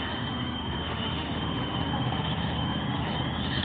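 Steady low mechanical hum and rumble with a constant thin high whine above it; no eagle calls stand out.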